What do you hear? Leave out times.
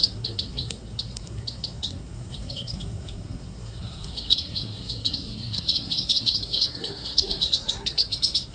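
Himalayan (grey-crowned) goldfinch singing.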